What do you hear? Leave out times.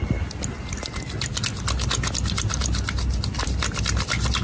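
Wet, soapy hands rubbing shampoo into a lather.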